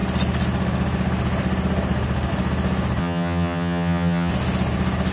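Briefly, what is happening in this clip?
KYMCO Racing 150 scooter's single-cylinder four-stroke engine idling steadily with an even note, running so the alternator charges the battery.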